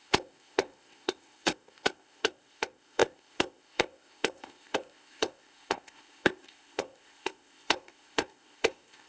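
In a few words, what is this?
wood chopping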